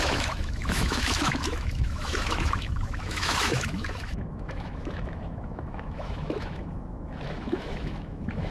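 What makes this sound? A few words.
kayak paddle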